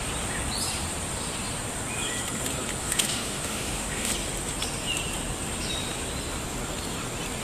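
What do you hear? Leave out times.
Countryside ambience: a steady high-pitched insect drone.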